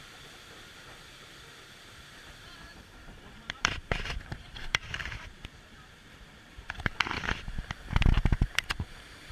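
River rapids raft ride: a steady rushing hiss of water, with two loud stretches of crackling, splashing noise and sharp clicks, about three and a half seconds in and again about six and a half seconds in.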